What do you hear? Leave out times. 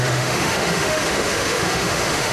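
Loud, steady machinery noise in a Liberty ship's steam engine room, with the boilers firing.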